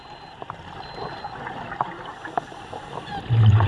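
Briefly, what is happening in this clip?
Underwater sound through a diver's camera.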